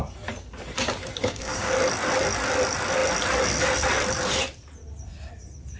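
Bicycle freewheel on the trike's front wheel hub clicking as the wheel spins free of the pedal. A few separate clicks come first, then a fast, even ratcheting buzz for about three seconds that cuts off abruptly.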